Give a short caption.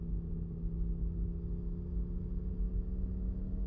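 The Aprilia Tuono V4 1100 Factory's V4 engine running at steady road revs, its pitch holding nearly constant for long stretches.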